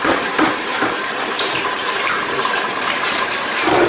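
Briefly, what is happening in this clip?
Grated carrot halwa mixture simmering in liquid in a steel wok on a gas burner, a steady bubbling hiss.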